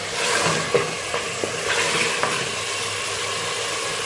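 Beef frying in spiced oil in a pressure cooker pot, sizzling steadily, while a wooden spoon stirs it and knocks against the pot a few times in the first couple of seconds.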